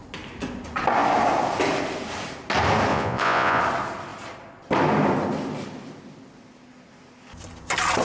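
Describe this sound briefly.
Snowskates on rails and snow: several long sliding, scraping stretches that fade out, with sharp loud clacks of the board hitting rails and landing, about eight in all.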